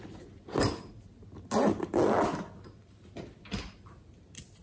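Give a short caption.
Zipper of a toy character pouch being pulled open in two loud, quick strokes, with handling rustle before it and a few small clicks afterwards.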